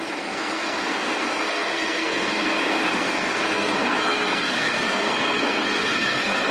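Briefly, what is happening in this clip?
Narrow-gauge Pacific National coal train approaching and passing.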